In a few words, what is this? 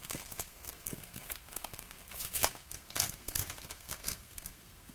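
foil wrapper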